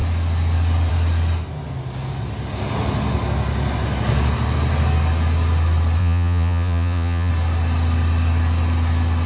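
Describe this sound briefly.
Marine diesel engine running with a deep, steady drone.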